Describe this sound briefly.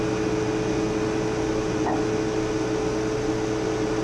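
Steady electrical hum with two held tones over an even hiss, like running equipment.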